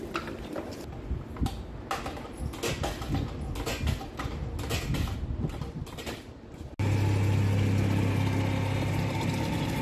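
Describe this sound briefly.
A series of clicks and knocks from handling.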